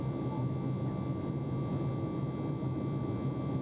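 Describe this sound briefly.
Jet airliner cabin noise.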